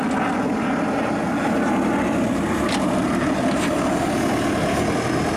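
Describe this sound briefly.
Volvo EW55 wheeled excavator's diesel engine and hydraulics running under load.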